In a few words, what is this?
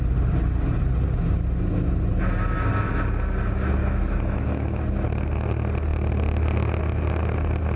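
airplane engine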